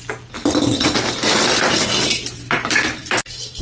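Christmas ornament baubles clinking and rattling against each other and a plastic storage bin as they are rummaged through by hand, with a few sharp clicks near the end.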